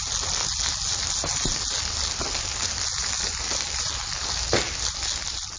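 Push brooms sweeping dry joint sand across concrete pavers: a steady, scratchy hiss.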